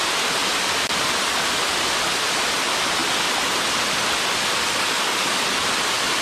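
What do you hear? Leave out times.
A 17-metre curtain waterfall running steadily, its water falling in thin sheets over rock ledges and splashing onto a rocky creek bed, making an even, unbroken rush.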